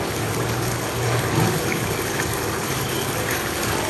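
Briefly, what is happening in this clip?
Prawn and tamarind gravy simmering in an open metal pan on a gas stove, a soft steady bubbling over a low hum.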